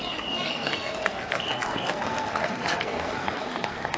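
Crowd chatter and scattered voices in the stands of an open-air football stadium, with a high steady tone held for about a second and a half near the start.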